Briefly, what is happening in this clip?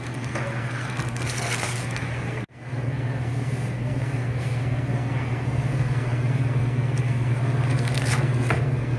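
Grocery store ambience.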